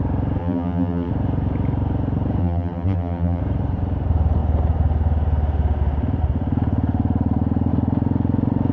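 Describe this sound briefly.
Motorcycle engine running while riding, its note stepping up and down several times with the throttle.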